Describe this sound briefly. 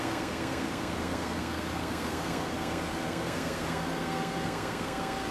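Makino A51nx CNC horizontal machining center running.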